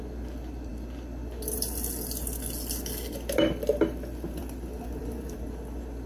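Thick blended smoothie pouring from a blender jar into a glass mason jar, with two sharp clinks of glass on glass about three and a half seconds in.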